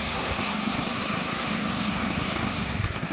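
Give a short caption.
Jigsaw cutting through a plastic car bumper cover, the motor whining steadily with the blade buzzing through the plastic.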